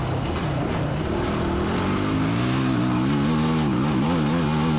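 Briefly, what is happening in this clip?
KTM EXC enduro motorcycle engine, heard from on board, revving up through the gears and backing off again several times as the bike accelerates and slows.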